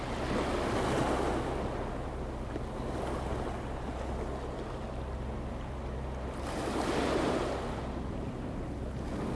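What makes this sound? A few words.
waves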